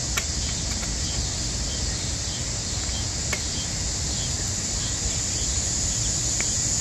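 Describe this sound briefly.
Steady, high-pitched outdoor insect chorus, with a low rumble beneath it and a few faint clicks.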